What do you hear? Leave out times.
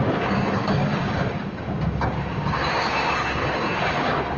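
SANY hydraulic excavator at work in broken stone: its diesel engine runs steadily.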